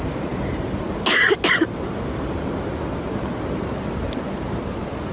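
A person coughs twice in quick succession, about a second in, over the steady rush of water pouring over a river weir.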